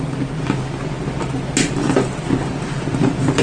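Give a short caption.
Handling noise from a Louis Vuitton Speedy 25 Damier Ebene canvas handbag: scattered soft taps and clicks of the canvas and its brass zipper pull and padlock being moved. There are two sharper clicks.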